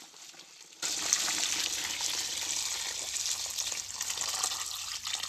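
Water poured in a steady stream onto wet straw in a plastic drum, an even splashing gush that suddenly gets much louder about half a second in.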